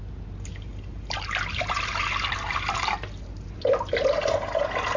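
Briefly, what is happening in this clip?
Water poured into a glass bowl to make up a sodium percarbonate soak.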